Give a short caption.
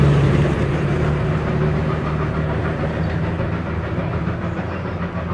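Narrow-gauge train running on the rails.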